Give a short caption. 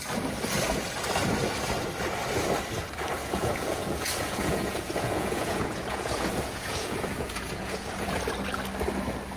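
Wading through shallow floodwater in flooded woods: steady sloshing and splashing of legs pushing through the water.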